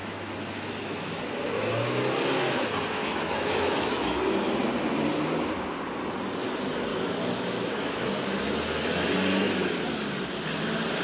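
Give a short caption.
Cars driving past on a narrow street, the traffic noise swelling and fading several times as vehicles pass close by.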